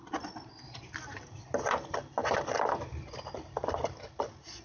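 Irregular metallic clinks and knocks of hand tools working a headlight mounting bolt loose, in several quick clusters.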